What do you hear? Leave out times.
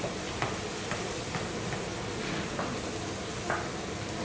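Hand-beating pancake batter in a stainless steel bowl.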